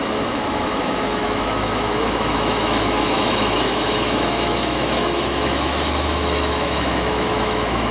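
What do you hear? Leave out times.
Seik Skybull 30 Fire skyline yarding carriage and its cable machinery running steadily as a log is hoisted up to the skyline: a constant mechanical drone with a faint whine in it.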